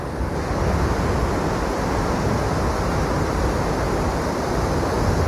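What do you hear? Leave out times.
Rough sea surf breaking and washing over a rocky shore, with wind gusting on the microphone as an uneven low rumble.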